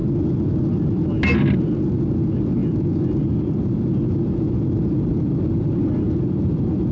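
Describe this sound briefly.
Steady low rumble of a jet airliner's cabin noise in flight, engines and airflow.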